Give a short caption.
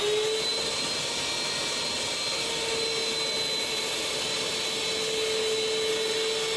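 Electric stand mixer switched on.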